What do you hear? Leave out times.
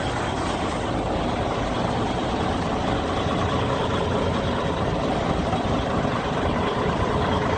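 A DAF XF lorry's diesel engine idling steadily.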